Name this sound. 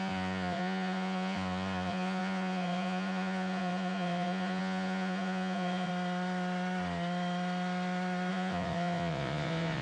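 chainsaw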